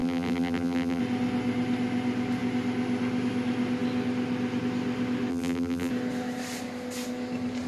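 Microwave oven running while it reheats a plate of food: a steady electrical hum. A few faint clicks come in near the end.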